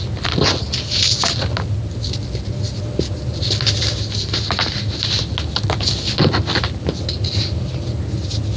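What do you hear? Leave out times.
Hands squeezing and crumbling soft, dry powdery blocks: a steady run of gritty crunching and rustling.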